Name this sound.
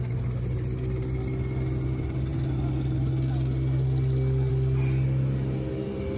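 engine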